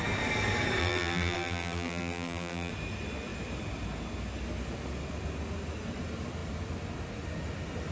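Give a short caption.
A double Stadler FLIRT electric multiple unit (TILO RABe 524) running past at speed: a steady low rumble of wheels on the rails.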